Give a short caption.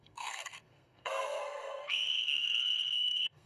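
A person's voice making loud wordless noises in short separate bursts, grunts and cries.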